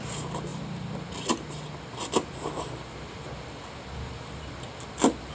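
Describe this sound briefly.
Instant noodles being slurped and eaten with chopsticks.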